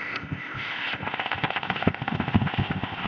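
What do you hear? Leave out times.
Green pigeon fluttering and shaking its wings on a cage rim while being misted for a bath, a long run of rapid soft wing flaps.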